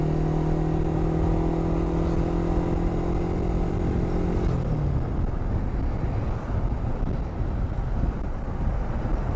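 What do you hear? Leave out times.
Yamaha R15's single-cylinder engine running at a steady cruising note over heavy wind and road rush.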